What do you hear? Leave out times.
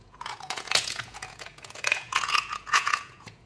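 Plastic bottle of Mentos chewing gum being handled and opened: a series of short crinkling, crunching bursts, with two sharp clicks among them.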